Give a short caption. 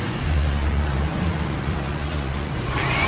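Compressed air hissing through a flush gun into a car AC evaporator.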